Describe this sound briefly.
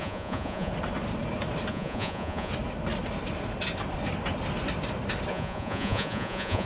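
Freight train of flat wagons behind a diesel locomotive rolling over a stone arch bridge: a steady rumble of wheels on rail with many clicks from the wheels over the rail joints and occasional brief wheel squeal.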